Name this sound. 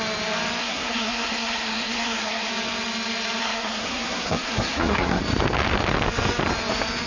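quadcopter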